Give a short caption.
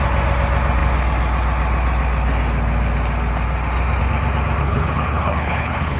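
A large vehicle's engine idling steadily, with a low, even note.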